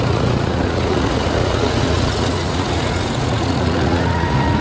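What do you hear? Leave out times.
Engines of vintage tractors running steadily as the tractors drive slowly past one after another.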